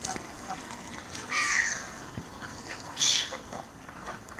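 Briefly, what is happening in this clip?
A flock of mallard ducks quacking and splashing on the water, with geese among them.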